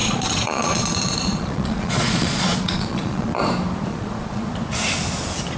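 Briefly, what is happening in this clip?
Aerosol can of rust spray paint hissing in about four short bursts as paint is sprayed onto the water surface, with a couple of sharp clicks in between.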